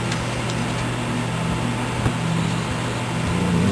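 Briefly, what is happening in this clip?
Two dogs tugging a stuffed animal through a plastic doggy door.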